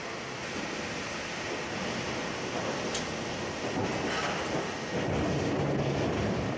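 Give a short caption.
Industrial machinery running with a steady mechanical rumble and clatter.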